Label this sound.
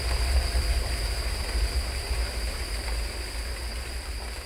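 waterfall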